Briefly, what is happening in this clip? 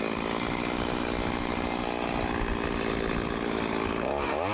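Stihl chainsaw cutting into a large oak trunk, the engine running at high revs with its pitch wavering under load.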